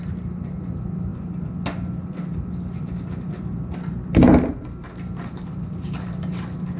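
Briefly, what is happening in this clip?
Ultra quiet oil-free air compressor running with a low, steady hum, while small metal fittings are handled with scattered clinks and knocks.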